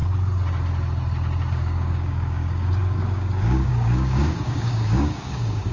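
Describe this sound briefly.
Diesel engine of heavy earthmoving machinery running at a steady low pitch.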